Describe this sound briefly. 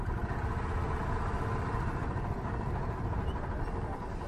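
Royal Enfield single-cylinder motorcycle engine running steadily while riding at low speed in traffic, heard close up from the bike-mounted microphone.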